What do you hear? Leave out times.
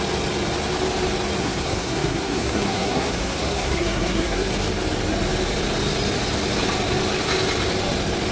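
An engine running steadily at idle: a continuous, even hum with a low steady drone.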